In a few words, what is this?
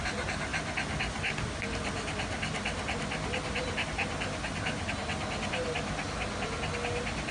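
dog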